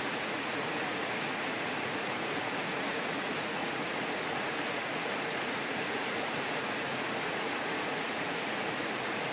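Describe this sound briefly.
A small waterfall pouring into a plunge pool: a steady, unbroken rush of falling water.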